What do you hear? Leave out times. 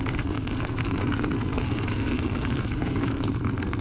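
Wide knobby bicycle tyres rolling over a gravel and grit-covered towpath: a steady low rumble with a scatter of small crackles from stones under the tread.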